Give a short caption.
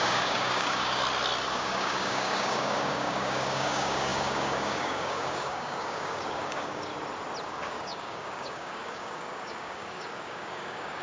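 A diesel-hauled passenger train pulling out.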